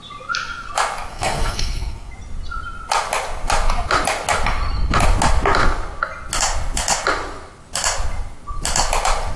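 Computer mouse and keyboard clicks while vertices are picked and welded in 3D modelling software. The clicks are irregular and sometimes come in quick clusters, over a faint low hum.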